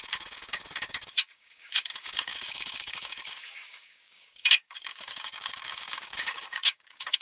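Socket ratchet clicking in rapid runs of about two seconds each while backing out the 13 mm bolts that hold the shifter down, with a few sharp metallic clacks between the runs.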